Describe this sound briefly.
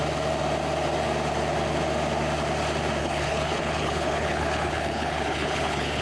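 Yanmar YM 348A tractor's diesel engine running steadily at constant speed.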